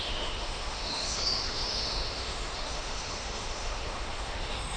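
Outdoor nature ambience: a steady soft hiss with faint bird chirps.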